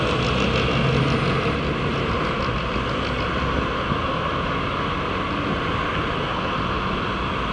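Road traffic at a city junction: an articulated city bus drives past close by at the start and fades a little, then steady noise of passing cars and engines.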